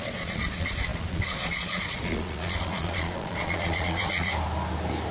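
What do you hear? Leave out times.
Pen writing a word on paper.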